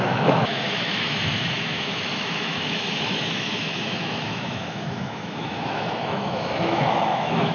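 Steam motor coach hissing steadily from its open cylinder drain cocks as it moves slowly forward, with no distinct exhaust beat.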